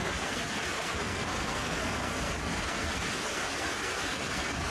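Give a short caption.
Burney Falls pouring into its plunge pool.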